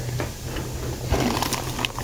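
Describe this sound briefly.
Handling noise from a recording device: irregular rustling, crackling and knocks.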